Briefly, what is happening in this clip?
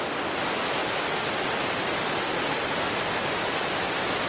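Hammersbach mountain torrent rushing through a narrow rock gorge.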